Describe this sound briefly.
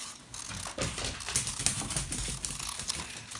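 Scissors cutting through thin paper, a run of short snips one after another as the cut follows a traced line.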